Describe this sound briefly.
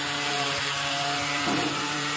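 Electric angle grinder running against the rusty steel frame of a tricycle sidecar, grinding off rust. Its motor hum wavers in pitch as the disc is pressed on and eased off, over a steady scraping hiss.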